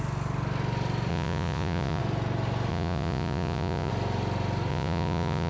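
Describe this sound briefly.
The MTD Yard-Man lawn tractor's 15.5 hp Briggs & Stratton engine running steadily as the tractor is driven.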